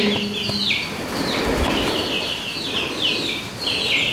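Young chickens and guinea keets peeping: short, high peeps that fall in pitch, about two a second, with one small tap about two seconds in.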